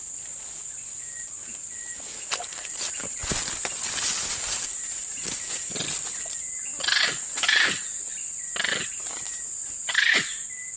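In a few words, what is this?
macaque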